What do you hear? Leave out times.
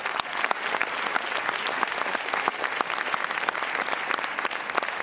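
Large audience applauding.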